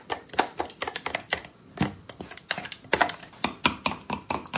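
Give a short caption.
Wooden chopsticks beating eggs in a plastic measuring cup.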